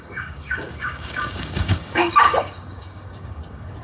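Chickens clucking in a run of short, evenly repeated calls, then a louder, denser burst of sound a little after two seconds in.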